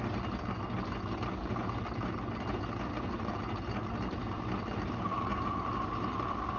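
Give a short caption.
Metal lathe running steadily, its motor and gear train whirring as the chuck turns a steel workpiece.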